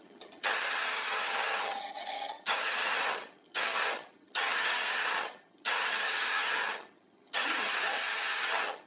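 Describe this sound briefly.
Starter motor of a Mitsubishi Chariot operated in about seven short bursts, each spinning loudly while barely turning the engine over. The starter is slipping as it engages, which the mechanics put down to either the starter itself or a damaged flywheel ring gear.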